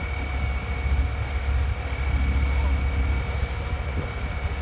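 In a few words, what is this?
fire engine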